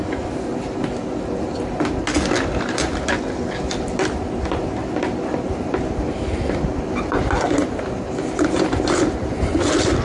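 Eating sounds of a person having a meal of lo mein noodles: chewing, with scattered small clicks and taps of chopsticks and tableware. The clicks come irregularly and grow busier over the last few seconds.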